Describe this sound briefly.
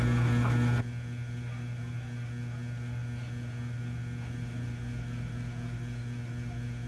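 A steady low electrical hum.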